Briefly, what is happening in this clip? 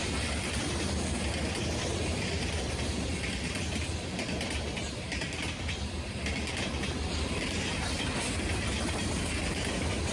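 A freight train of covered hopper cars and tank cars rolling past on the track. Its steel wheels on the rails make a steady low rumble with rapid clicking and rattling.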